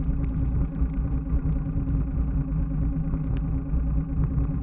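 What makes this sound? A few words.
outboard motor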